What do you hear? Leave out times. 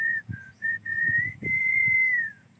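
A person whistling a slow tune.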